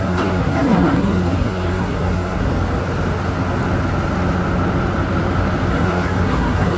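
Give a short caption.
Steady machinery drone of a car ferry heard on its open vehicle deck, with fixed low hums, as cars and a pickup drive across the deck.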